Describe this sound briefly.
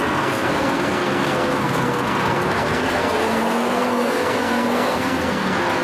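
Turbocharged inline five-cylinder engine of a 550+ hp Volvo 850 T5R heard from inside the cabin under hard driving.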